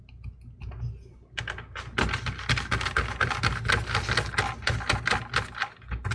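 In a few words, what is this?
handling parts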